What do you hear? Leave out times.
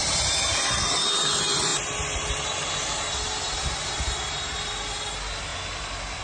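Motor scooter's small motor whining, its pitch gliding up and down as it speeds up and slows, with wheels rumbling on rough asphalt.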